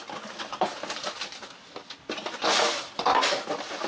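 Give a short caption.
Cardboard boxes being unpacked by hand: plastic bags rustling and crinkling, with irregular knocks and clatters as packed parts and bags of gravel and filter media are lifted out and set down.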